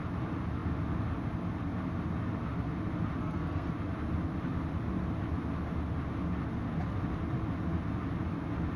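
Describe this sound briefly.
Steady low rumble of a Metrolink commuter train rolling along the track, heard from inside a passenger car.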